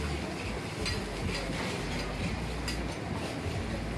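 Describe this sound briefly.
Metal spatulas clinking and scraping on a flat iron griddle while okonomiyaki cook.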